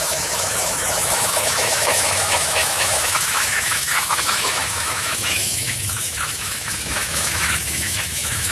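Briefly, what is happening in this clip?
Water gushing and splashing onto a soapy shag rug as it is rinsed.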